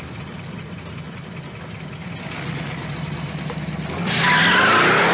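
Car engine idling, then about four seconds in it revs up hard and the tyres screech as the car takes off.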